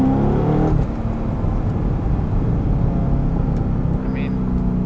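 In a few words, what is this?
car engine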